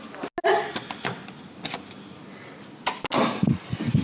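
A wooden door with a lever handle being worked open, giving a string of sharp clicks and knocks from the handle, latch and door, the loudest a little over three seconds in.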